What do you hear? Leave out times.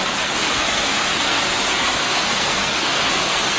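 Small waterfalls cascading over rocks into a stream: a steady, unbroken rush of splashing water.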